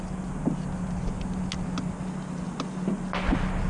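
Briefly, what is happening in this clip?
Steady hum of the kayak's electric trolling motor, with scattered clicks and knocks from the fishing rod and reel being handled.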